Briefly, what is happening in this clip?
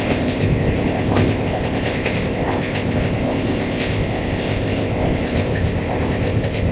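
A diesel-hauled freight train passing close.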